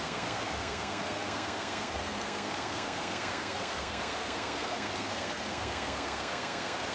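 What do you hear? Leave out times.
Cascading water rushing steadily and loudly.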